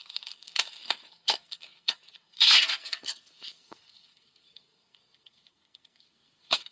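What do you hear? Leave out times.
Steel flat shovel chopping down through turf along a concrete edge, the blade scraping and clinking against the concrete.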